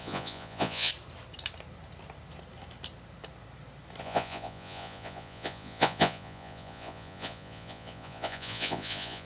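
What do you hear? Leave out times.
Cardboard toy box and its packaging being handled and opened by hand: scattered taps, clicks and scrapes.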